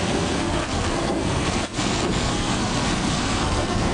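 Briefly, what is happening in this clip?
Steady machine noise of a garment sewing floor: industrial sewing machines running.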